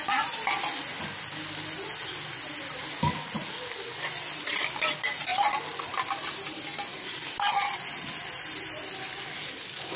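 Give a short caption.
Crab masala frying with a steady sizzle in a clay pot, a spatula scraping and stirring it with scattered knocks.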